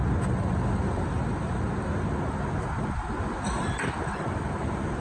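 Two cornhole bean bags landing on the board about four seconds apart, each a single sharp smack, over a steady low rumble.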